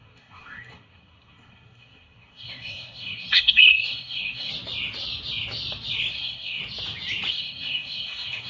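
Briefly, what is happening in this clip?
Sooty-headed bulbul calling.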